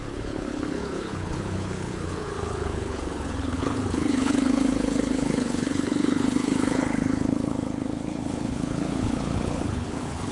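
A vehicle engine running on the street, growing louder about three and a half seconds in, holding a steady pitch for a few seconds, then fading away.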